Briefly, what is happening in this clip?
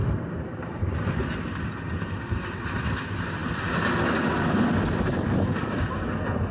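Tracked demolition excavator running as its grapple drags and crunches through metal and concrete rubble. Louder scraping, clattering surges come several times.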